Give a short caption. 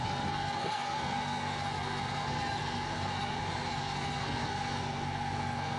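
New Holland 4010 tractor's diesel engine running steadily as its trailer is tipped to dump mud.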